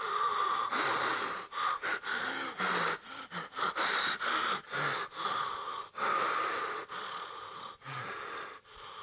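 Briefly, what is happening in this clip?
A person breathing hard and fast in fright.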